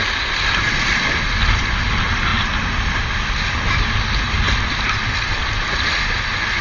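River water rushing over shallow rapids around a raft, a steady hiss, with wind buffeting the microphone underneath.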